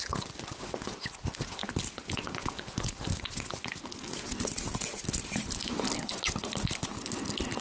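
Close-miked ASMR mouth and hand sounds: a dense, irregular run of wet mouth clicks and crackles mixed with fingers rubbing and moving right by the microphone.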